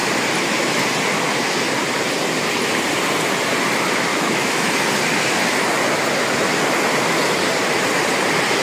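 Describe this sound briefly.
Steady, even rushing noise of water.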